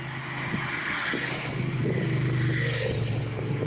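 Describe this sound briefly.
A motor vehicle passes on the road alongside.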